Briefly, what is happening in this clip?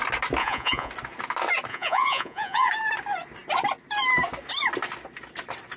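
Young children squealing and babbling without clear words.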